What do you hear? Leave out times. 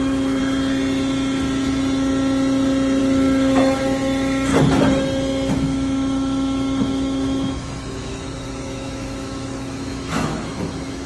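Nissei FV560 injection molding machine running a cycle.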